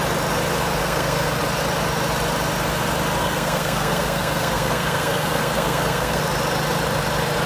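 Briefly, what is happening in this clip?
Fire engine's diesel engine running steadily at idle, a constant even hum with no change in level.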